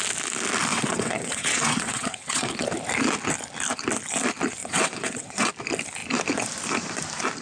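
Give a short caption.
Close-up crunching and chewing of a deep-fried Korean corn dog with a crisp breadcrumb crust.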